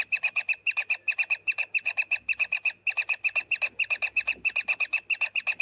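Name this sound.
kingfisher chick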